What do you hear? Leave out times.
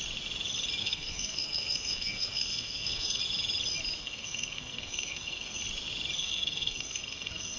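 Night insects chirping in high, evenly repeating pulsed trills.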